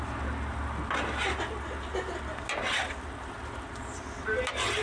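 Two metal spatulas scraping and clinking on a Blackstone steel flat-top griddle, turning sweet potato slices in a bubbling butter and brown-sugar glaze, with a light sizzle. The scrapes come about a second in, around three seconds, and again near the end, over a steady low hum.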